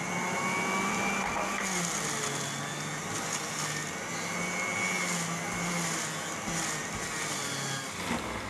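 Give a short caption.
Electric juice extractor running as carrots and peeled kinnow oranges are pushed down its feed chute and ground.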